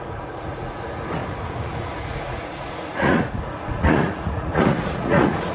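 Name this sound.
steam locomotive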